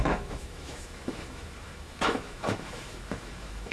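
A few sharp clicks and knocks from handling the air compressor's power plug and switch, four in all, the first and last the loudest. The compressor motor does not start, because the tank pressure is not yet low enough for the pressure switch to cut in.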